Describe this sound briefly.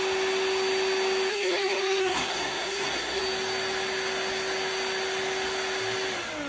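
Milwaukee M12 DE cordless dust extractor's vacuum motor running with a steady high whine.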